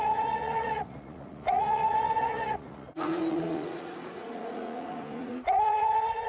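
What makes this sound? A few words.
steam whistle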